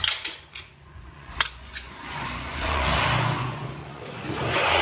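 Sharp plastic clicks and taps as the snap-fit top cover of a router case is pried off, in the first two seconds. Then a low rumbling rush of background noise swells and fades twice.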